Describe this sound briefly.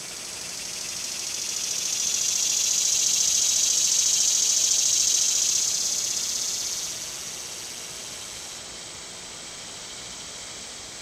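Cicada buzzing.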